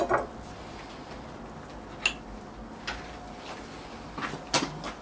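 A few light knocks and clicks over a faint steady background: two close together just after the start, a single one about halfway, and a double knock near the end.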